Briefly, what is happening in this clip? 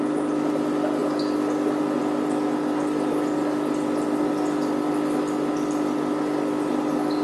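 Aquarium pump humming steadily over a constant burble of moving water, with occasional faint ticks.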